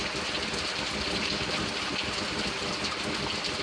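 Heavy rain coming down steadily, with many sharp splashes of single drops striking close by.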